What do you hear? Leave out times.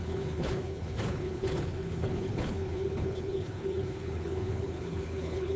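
A rail bike rolling steadily along the railway track: a continuous rumble with a steady hum from the wheels and drive, and irregular clacks scattered throughout.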